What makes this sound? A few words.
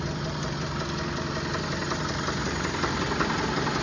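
truck engine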